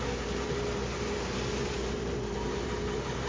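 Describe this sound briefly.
A machine motor running steadily at an even speed.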